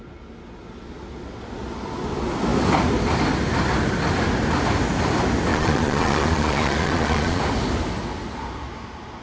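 E2 series Shinkansen train passing through a station at speed without stopping: a rush of wheels on rail and air that builds over a couple of seconds, stays loud for about five seconds as the cars go by, then fades as the train moves away.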